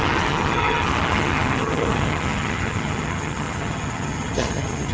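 Road traffic passing, loudest in the first two seconds and then easing off, with a short vehicle horn toot about a second in.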